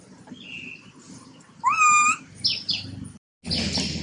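A baby macaque gives one short, high-pitched cry about two seconds in: it rises and then holds for about half a second.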